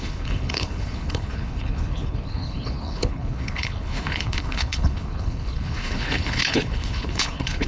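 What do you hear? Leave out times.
Cats eating, with irregular crunching clicks over a steady low background rumble.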